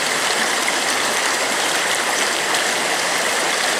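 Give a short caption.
Shallow, clear stream running steadily over a pebble bed, a continuous, even rush of rippling water.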